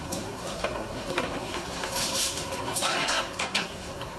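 Artichoke omelette frying in a small nonstick pan on a gas burner, with the metal pan jolted and scraped against the burner grate in small knocks to loosen the omelette, a cluster of scrapes and rattles about three seconds in. A steady hum runs underneath.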